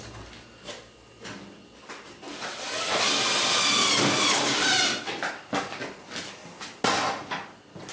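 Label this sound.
cordless drill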